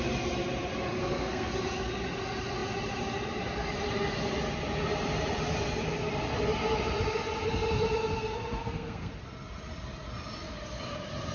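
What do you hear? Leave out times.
E217 series electric train pulling out and accelerating.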